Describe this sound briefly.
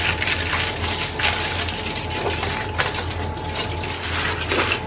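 Aluminium foil crinkling and rustling in irregular crackles as hands roll it tightly around a soft sheet of sweet dough and peel it back, over a low steady hum.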